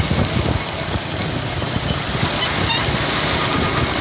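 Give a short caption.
Engine and road noise of a vehicle being ridden along a road, heard from on board, with a dense fluttering rumble of wind on the microphone.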